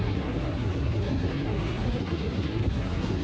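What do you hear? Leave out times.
Freight cars of a long manifest train rolling steadily past: a continuous loud rumble of steel wheels on rail, with a clickety-clack of wheels over the rail and scattered sharp clicks and clanks.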